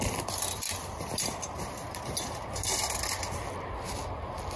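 Footsteps on a forest floor thick with dry pine needles: a handful of separate sharp crunches and scuffs.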